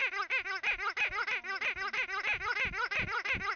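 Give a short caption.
Pink squeaky toy squeezed by hand over and over, giving a fast, unbroken run of squeaks that waver up and down in pitch.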